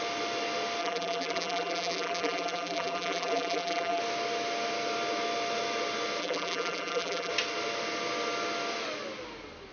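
Kentaro MMA-160 inverter welding machine idling, its cooling fan whirring steadily with a high whine. There is a sharp click about seven seconds in, and near the end the whine slides down in pitch and fades as the machine is switched off and the fan winds down.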